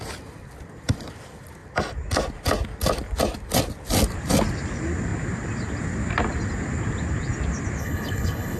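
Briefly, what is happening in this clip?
Kitchen knife chopping fresh herbs on a wooden cutting board: a couple of single knocks.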